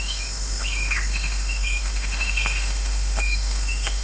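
Night-time forest insect chorus: a steady high-pitched hum with many short chirps repeating at a few slightly different pitches. A few sharp clicks stand out over it, about a second in and again near the end.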